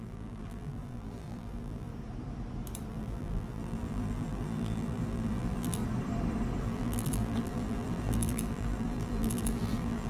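A few short, sharp computer mouse clicks, scattered across the stretch, over a steady low background hum that grows a little louder about three and a half seconds in.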